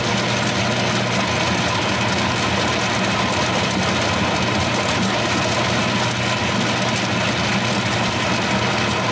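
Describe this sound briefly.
Açaí pulping machine running steadily, its beater churning the fruit with water to separate pulp from the seeds, with a constant machine hum.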